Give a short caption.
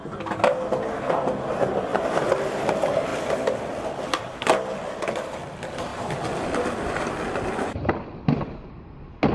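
Skateboard wheels rolling over rough pavement, with a series of sharp clacks as the board's tail and wheels strike the ground on tricks.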